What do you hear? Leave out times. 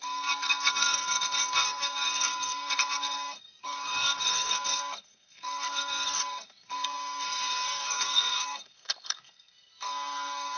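Wood lathe motor whining at a steady pitch.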